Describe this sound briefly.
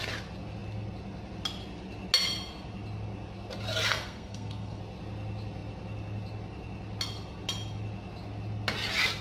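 Metal ladle clanking and scraping against a steel wok and a glass serving plate as food is scooped out, in irregular clatters, over a low steady hum.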